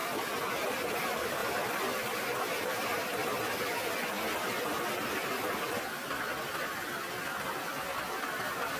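Small forest stream running over a rocky cascade: a steady rush of water.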